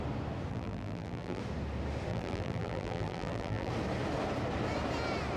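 A train on the JR Dosan Line rumbling past across the gorge, growing louder over the last few seconds with a brief high squeal near the end, over the steady low drone of the sightseeing boat.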